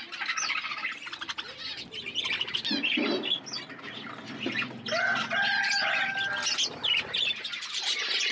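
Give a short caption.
A flock of budgerigars chattering and warbling nonstop, a dense mix of overlapping chirps and squeaks with scattered short clicks.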